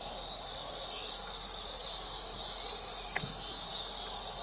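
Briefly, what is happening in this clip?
Chorus of insects singing from the grassy lakeshore: a steady high-pitched drone with repeated swelling phrases.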